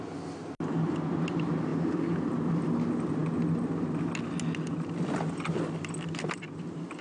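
Car driving, heard from inside the cabin: a steady engine and road hum that gets louder about half a second in and eases off near the end, where light clicking comes through.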